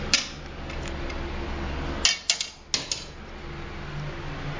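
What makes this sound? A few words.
elevator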